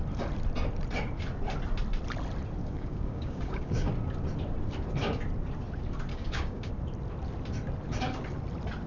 Recorded on the dock on Sainte-Helène island with a Zoom H4n in stereo.
Montréal, QC, Canada, 18 September, ~11:00